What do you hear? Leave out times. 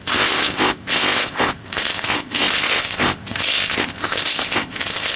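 Crunchy clear-glue slime packed with marshmallow beads and crushed beads being squeezed and pressed by hand: repeated crackling crunches and bubble pops.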